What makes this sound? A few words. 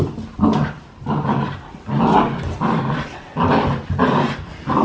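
dog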